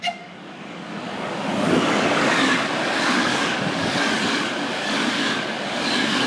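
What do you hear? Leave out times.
Electric locomotive-hauled passenger train of Czech Railways coaches passing at speed. The sound swells as the train approaches.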